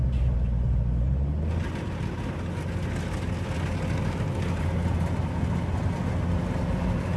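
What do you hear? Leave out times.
Kubota DC-105X combine harvester's diesel engine and threshing machinery running under load while harvesting rice: a steady drone with a low hum and a steady whine.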